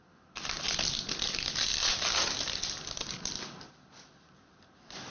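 A foil trading-card pack wrapper torn open and crinkled for about three seconds, starting just under half a second in, followed by a few soft rustles of cards being handled.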